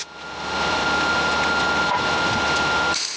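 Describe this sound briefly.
Electric power tool running: its motor spins up to a steady high whine, with rougher noisy stretches as it works, broken by several abrupt cuts between short runs.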